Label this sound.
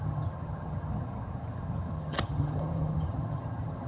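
golf shot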